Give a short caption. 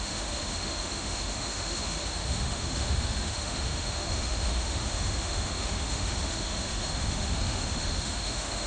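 Steady heavy rain.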